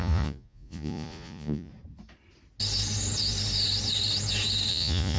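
A small metal lathe running with a steady hum while turning a brass part. About half a second in it drops almost to silence for about two seconds, with one faint knock, then comes back. Soon after, a few short high squeals come from the tool working in the bore of the spinning brass.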